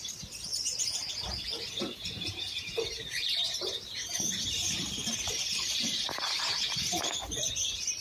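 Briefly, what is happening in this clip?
Gouldian finches chirping and singing.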